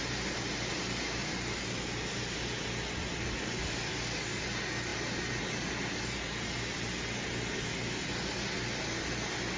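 Dyson Supersonic hair dryer running steadily, blowing air with a faint high whine.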